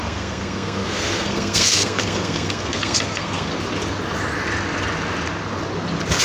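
Steady background room noise: a low hum with hiss, broken by a brief burst of rustling noise about one and a half seconds in and another near the end, with a few faint clicks.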